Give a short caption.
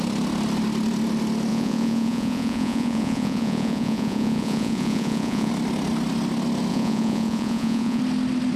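Small winged dirt-track racing car engines running steadily at low revs while the cars roll slowly in line.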